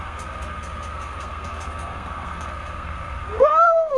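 Steady background hum with a constant high whine. Near the end a loud, wavering vocal sound cuts in, its pitch rising and falling.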